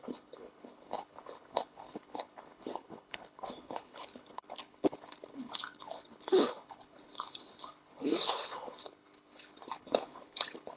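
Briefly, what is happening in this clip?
A person chewing and crunching on spicy chicken feet, with frequent short, irregular bites and crunches.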